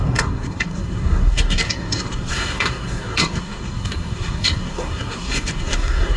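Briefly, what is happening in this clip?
Small metal clips clicking and clinking as they are worked by hand onto a motorcycle's exhaust pipe, in scattered sharp ticks.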